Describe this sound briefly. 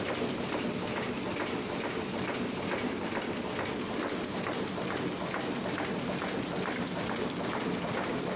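1987 Komori Sprint S26 single-colour sheet-fed offset press running steadily, its sheet transport and cylinders making an even, fast rhythmic clatter.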